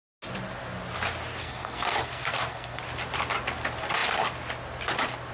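Computer keyboard keys being typed on in short, irregular clusters of clicks, over a faint steady hum. The sound starts about half a second in, after a moment of silence.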